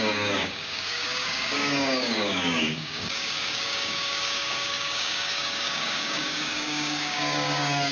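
Angle grinder biting into the rusted sheet metal around a VAZ 2109's rear shock tower. Its motor whine drops in pitch about one and a half seconds in as the disc loads up, holds steady, and rises again near the end as it comes off the metal, stopping just after.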